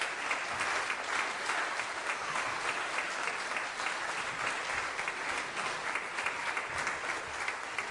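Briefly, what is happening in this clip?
Audience applauding.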